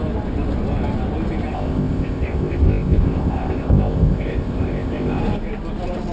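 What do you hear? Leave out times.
Public bus running along the road, heard from the front seat: a steady engine and road rumble.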